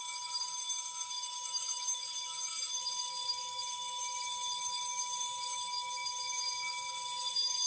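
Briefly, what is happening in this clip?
Fire alarm bell ringing continuously after a key-switch activation.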